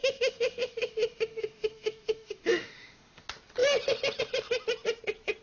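A person laughing hard: a rapid, high-pitched run of even 'ha' pulses at about six a second, a gasping breath about two and a half seconds in, then another long run of the same laugh.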